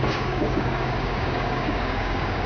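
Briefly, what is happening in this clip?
Diesel railcar SA133 running at low speed.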